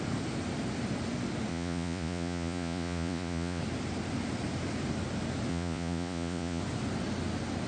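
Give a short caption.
Steady, even machinery noise of a bottling plant's production hall, with its conveyor lines and packing machines running; no single knock or clank stands out.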